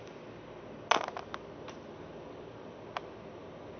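Clicks and taps of small plastic toy figurines being handled and set down on a glass tabletop: a quick cluster of clicks about a second in, then a few single taps spread out afterwards.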